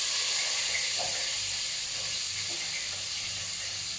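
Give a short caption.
Chopped ingredients dropped into hot oil in a pot on a gas stove.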